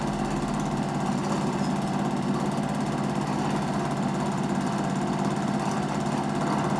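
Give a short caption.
A cine film projector running steadily: the unbroken mechanical whirr of its motor and film transport.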